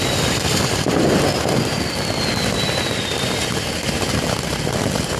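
Ten Jorge firework fountains burning together, giving a steady, loud hissing spray with scattered crackles. A thin whistle near the top slowly slides down in pitch twice. The sound fades as the fountains burn out near the end.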